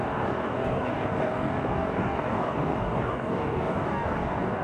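Honda Wave underbone motorcycle running at a steady speed while being ridden, its engine holding an even pitch over continuous riding noise.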